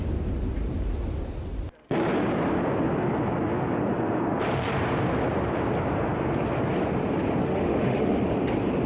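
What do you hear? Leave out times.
Explosive demolition of large domed buildings.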